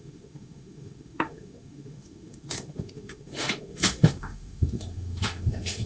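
A few faint clicks and knocks of handling over low room noise, the loudest about four seconds in; no ringing glass tone is heard.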